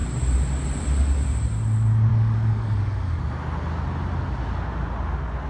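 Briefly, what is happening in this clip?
A Sydney Trains Oscar (H set) double-deck electric train running past along the platform: a low rumble.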